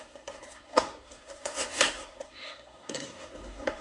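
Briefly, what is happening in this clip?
A cardboard shipping box being opened: a knife slitting the packing tape.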